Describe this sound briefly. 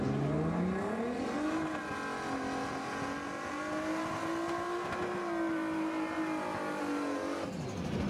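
Pro Street class drag car doing a burnout.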